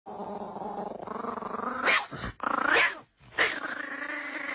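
A domestic cat growling steadily as a hand touches it, breaking into louder wavering yowls about two, three and three and a half seconds in.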